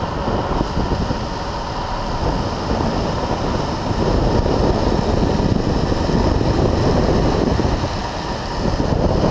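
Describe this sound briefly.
Wind rushing over the microphone together with the rolling roar of longboard urethane wheels on asphalt at speed.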